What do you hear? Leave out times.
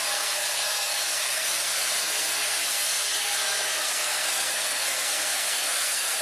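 Swing-blade sawmill running: its Honda GX690 V-twin engine and spinning circular blade making a light, shallow cut along a log.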